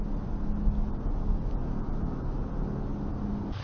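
A motor vehicle's engine running steadily, a low rumble with a constant hum. It stops suddenly near the end.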